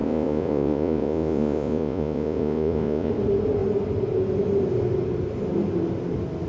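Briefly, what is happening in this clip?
Detroit People Mover car running on its elevated guideway, heard from inside: a steady whine from its linear induction motor over steel-wheel rumble.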